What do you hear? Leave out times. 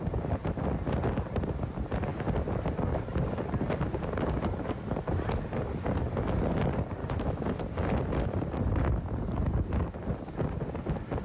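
Wind buffeting the microphone on a small open motorboat under way, over the rush of the boat's motor and water against the hull.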